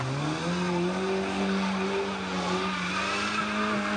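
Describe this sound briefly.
Citroën Saxo competition car accelerating hard.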